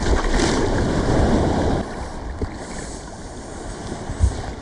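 Wind buffeting the microphone over shallow sea water sloshing around a wader's legs, louder for the first two seconds, with a short low thump near the end.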